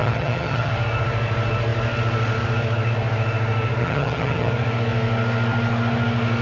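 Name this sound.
leaf blower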